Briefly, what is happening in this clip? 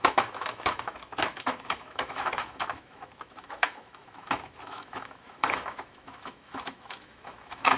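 Laptop parts being handled and pried apart by hand: a stream of plastic and metal clicks, taps and knocks.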